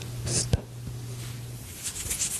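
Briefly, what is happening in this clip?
A man whispering close to the microphone, with hissing 's' sounds and short clicks.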